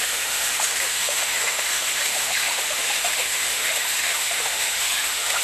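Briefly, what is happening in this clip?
Creek water running and trickling steadily, with small splashy ticks.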